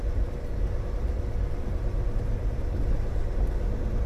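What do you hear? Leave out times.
Semi-truck heard from inside the cab on the road: a steady low engine and road rumble with a faint steady hum.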